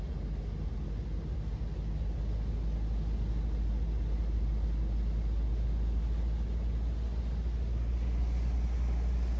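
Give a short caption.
Car driving slowly through floodwater, heard from inside the vehicle: a steady low engine and road drone.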